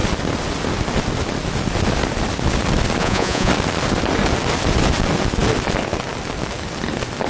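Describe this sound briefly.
Fireworks display going off.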